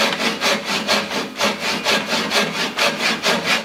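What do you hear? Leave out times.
Handsaw cutting through a softwood block with quick, even back-and-forth strokes, the teeth rasping through the wood grain.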